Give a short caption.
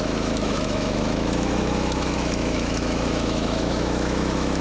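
Small gasoline engine of a walk-behind wing mower running steadily while mowing grass on a rice-paddy levee. Its note shifts a few times along the way.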